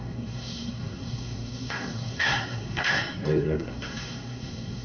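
Steps of a prosthetic leg walking on a hard floor between parallel bars, with two sharp clicks or knocks about two and a half and three seconds in.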